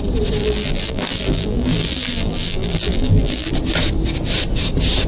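Blue colored paper being folded back and forth and creased by hand: faint, irregular rustling with a few sharper crackles.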